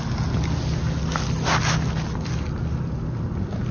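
Low steady rumble of wind on the microphone, with a few brief rustles in dry hay, about one and a half and two seconds in.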